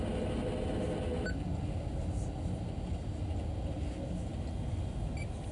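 Steady low rumble of machinery. A fainter hiss stops about one and a half seconds in, and two faint short beeps come through.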